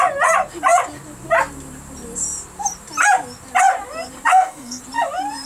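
A small pet animal crying out in a run of short, high-pitched calls, about a dozen over several seconds, some of them bending in pitch.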